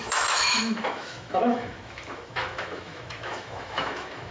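Tableware clattering on a dining table: plates and a plastic bowl being handled and set down, with a sharp clatter about half a second in and lighter knocks after it, among a few brief murmured words.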